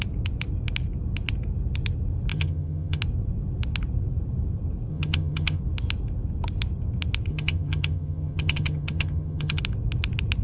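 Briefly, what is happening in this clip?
Key presses on a Baofeng UV-5R handheld radio's rubber keypad: many short clicks in quick, irregular runs as a frequency is keyed in and saved to a memory channel. A steady low rumble runs underneath.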